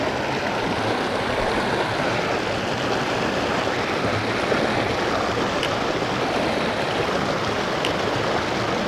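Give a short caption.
Mountain creek rushing steadily over rocks and through a small cascade, an even, unbroken water noise.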